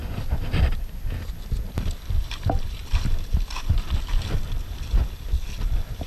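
Mountain bike rolling over a rough, leaf-covered dirt trail: irregular knocks and rattles from the bike, with wind rumbling on the body-worn camera's microphone. One short squeak about two and a half seconds in.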